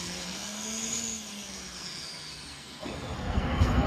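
Electric angle grinder with a sanding disc running on tyre rubber: its whine rises briefly, then slides down in pitch as the motor slows. About three seconds in, it gives way abruptly to outdoor street noise.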